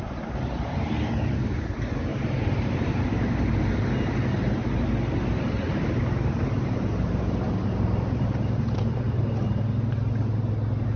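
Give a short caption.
A police car's engine idling with a steady low hum.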